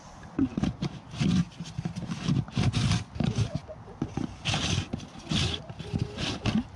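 Plastic screw-on bucket lids being turned and handled: an irregular run of hard plastic knocks, clicks and short scrapes.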